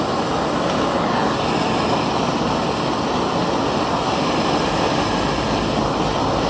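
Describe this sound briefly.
Handheld gas torch flame burning with a steady hiss while it heats a shrink-fit tool holder.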